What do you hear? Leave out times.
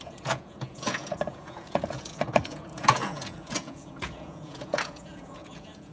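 Cordless drill unscrewing the metal band clamp on a Humvee's air-filter housing, with clicks and metallic clanks as the clamp is worked loose and pulled off.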